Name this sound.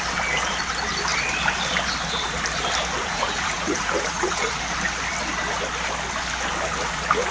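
river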